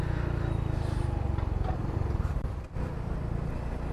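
Honda Pop 110i's small single-cylinder four-stroke engine running steadily while riding, with wind on the helmet-mounted microphone; it briefly drops, then comes back louder about three seconds in.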